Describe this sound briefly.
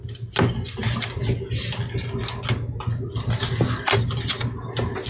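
Plastic pry tool clicking and scraping against a laptop CPU fan's plastic housing and the chassis as the fan is levered loose: irregular sharp clicks throughout.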